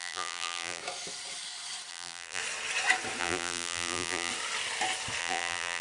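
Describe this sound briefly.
Spatula stirring and scraping pork-leg pieces, black lentils and tomato frying in an open pressure cooker, with small knocks against the pot over a steady sizzle.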